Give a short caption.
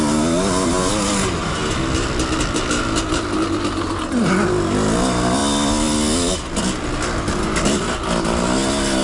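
A custom 700cc two-stroke motocross bike's engine being ridden hard, revving up and backing off over and over.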